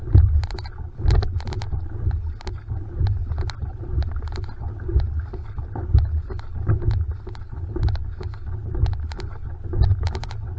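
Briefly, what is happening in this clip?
Single-blade paddle strokes driving an outrigger canoe (va'a) in a steady rhythm, each catch and exit splashing, over a steady low rumble of water along the hull.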